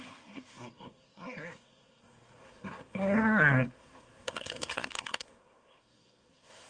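An animal's cries: faint short sounds at first, then a loud cry with a wavering pitch a little over two and a half seconds in, lasting under a second, followed by a quick rattling series of pulses about a second long.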